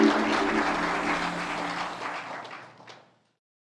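Audience applause, fading away over about three seconds and cut off suddenly.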